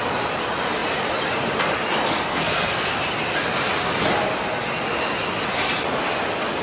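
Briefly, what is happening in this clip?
Vehicle assembly-line machinery noise: a steady industrial din with scattered metal clanks and brief metallic squeals.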